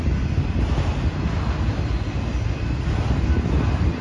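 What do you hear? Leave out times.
Freight train of enclosed autorack cars rolling past close by: a loud, steady rumble of steel wheels on rail with repeated clicks as the wheels cross rail joints.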